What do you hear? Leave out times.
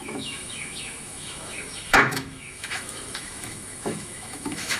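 Hammer striking a steel chisel into a wooden door frame, chiselling out a recess.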